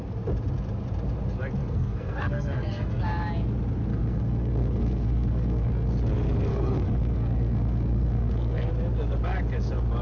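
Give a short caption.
Inside a semi-truck's cab at highway speed.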